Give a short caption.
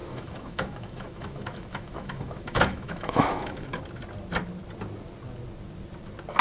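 Hands handling cables and parts inside an open metal PC case: a run of small clicks, rattles and rustles.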